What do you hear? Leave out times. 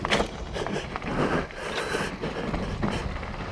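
Mountain bike rolling fast down a rough dirt trail: tyres crunching over dirt and rocks, with frequent sharp knocks and rattles from the bike as it hits bumps.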